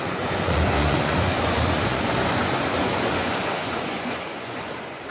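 Sea waves breaking and washing over shore rocks. The surge swells about half a second in, then slowly fades away.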